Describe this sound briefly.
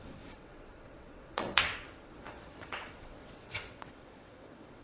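Snooker balls clicking during a break: the cue tip striking the cue ball and the cue ball knocking into object balls.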